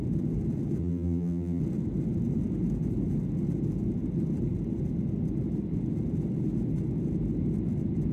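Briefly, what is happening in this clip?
Steady low rumble inside the cabin of a Boeing 737-800 climbing after take-off: engine and air noise, with no change in level or pitch.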